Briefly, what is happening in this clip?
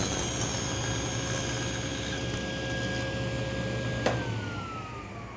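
Table saw ripping a thin 1/16-inch strip off a wenge blank.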